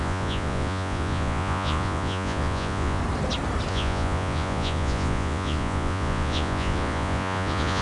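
Small birds chirping: short, high, slightly falling notes every second or so, faint over a steady low rumble of outdoor ambience.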